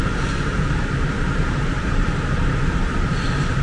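Steady low background rumble with a faint steady hum, unchanging throughout.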